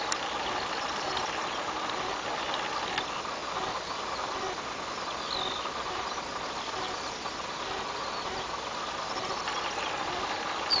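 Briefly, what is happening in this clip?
Evening field ambience: a steady drone of insects, with four short high bird chirps scattered through it.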